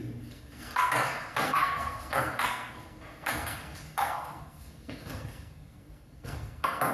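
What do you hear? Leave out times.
Table tennis rallies: the ball clicks back and forth off the paddles and the wooden tabletop in several runs of quick hits, with short pauses between points.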